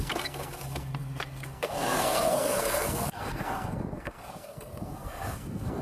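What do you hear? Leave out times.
Skateboard wheels rolling over a concrete skate bowl, the sound swelling and fading as the rider carves the walls, with sharp clacks of the board and trucks on the coping and deck.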